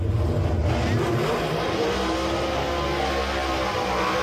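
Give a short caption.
Pro Stock drag-racing V8s rumbling at a low, lumpy idle.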